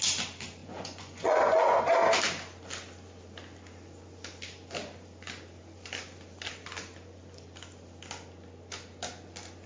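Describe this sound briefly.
Labrador chewing a hard plastic toy gun: irregular sharp clicks and crunches of teeth on plastic.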